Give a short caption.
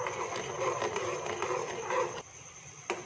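Metal spoon stirring sugar and water in a steel saucepan, scraping and clinking against the pan as the sugar dissolves over the heat.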